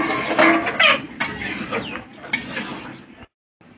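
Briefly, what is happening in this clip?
A metal spatula scraping and clinking against a steel kadai as chopped mahua fruit is stirred, in several short bouts broken by abrupt gaps.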